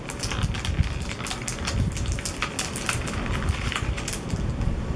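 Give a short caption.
Small candy wrappers crinkling as taffy and gum pieces are unwrapped by hand: a dense, irregular run of small crackles.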